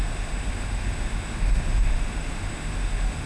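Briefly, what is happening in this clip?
Low, steady rumble of a car's engine and tyres on the road heard from a dashcam inside the cabin, swelling briefly a couple of times.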